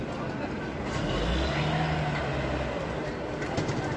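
Several people's voices talking and calling over a dense, noisy outdoor background, with a vehicle engine running low and steady for about a second and a half in the middle.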